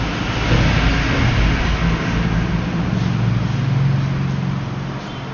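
A motor vehicle's engine running as it passes by, growing louder about half a second in and fading near the end.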